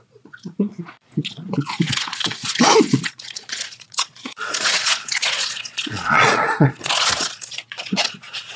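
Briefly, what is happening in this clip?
Paper sandwich wrapper crinkling and rustling close to the microphone as a sub sandwich is unwrapped, in long irregular stretches with short pauses.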